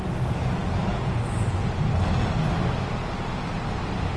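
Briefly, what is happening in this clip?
Bombardier T-1 subway car running on the track between stations: a steady rumble of wheels and running gear.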